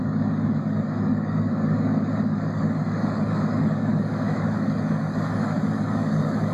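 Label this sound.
boat engine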